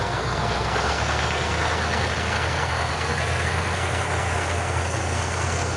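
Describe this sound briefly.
Two-car diesel railcar train, KiHa 2005 and KiHa 222, pulling away from a station.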